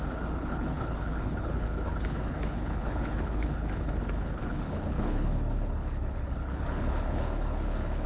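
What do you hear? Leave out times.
Steady low rumble of a vehicle travelling along a road, with engine and tyre noise.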